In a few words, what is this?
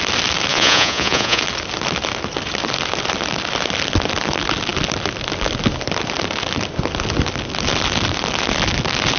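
rain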